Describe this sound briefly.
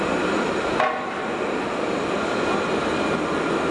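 Alstom Citadis light-rail trams passing close by on street track: a steady rumble and hiss of wheels running on rail.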